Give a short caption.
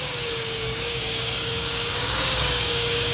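Handheld rotary sander with a sanding disc, running against a pine tabletop.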